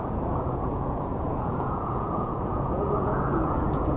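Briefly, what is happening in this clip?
Busy city street ambience.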